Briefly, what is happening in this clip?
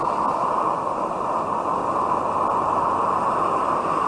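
Kerosene pressure stove burner running at a low setting with a steady rushing hiss.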